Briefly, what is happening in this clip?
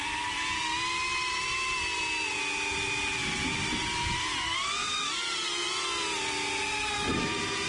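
FPV quadcopter drone's electric motors and propellers whining.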